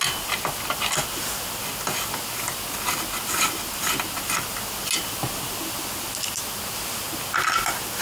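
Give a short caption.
Small, irregular metal clicks and taps as bolts are dropped into an RC petrol engine's clutch case and started by hand with a hex driver.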